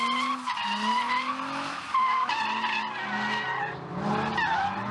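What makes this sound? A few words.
drift car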